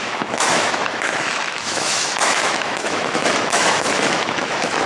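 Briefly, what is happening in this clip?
Fireworks and firecrackers going off all around without pause: a continuous rumble of many distant bangs, broken by frequent sharp, louder cracks from closer by.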